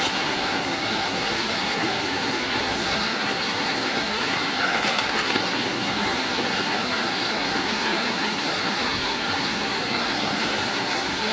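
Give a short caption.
Steady cabin noise inside a Boeing 767-300ER slowing after landing and rolling off the runway: engine hum and rushing air at an even level, with a few faint steady tones.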